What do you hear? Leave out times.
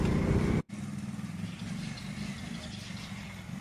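Small motorcycle engine running.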